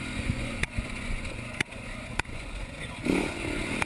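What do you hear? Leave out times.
Husaberg dirt bike engine running under changing throttle, revving up and easing off repeatedly as it rides a rough dirt trail. Frequent sharp knocks and rattles come from the bike jolting over the ground.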